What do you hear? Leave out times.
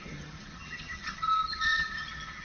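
Birds singing from the shoreline bush.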